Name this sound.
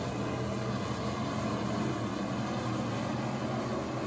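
race car engine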